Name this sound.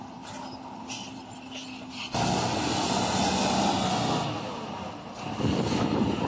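dump truck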